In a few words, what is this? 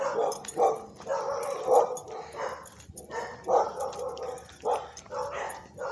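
dog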